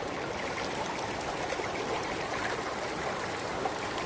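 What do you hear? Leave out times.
Shallow stream running over rocks.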